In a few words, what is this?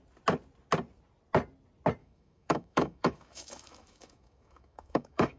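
hammer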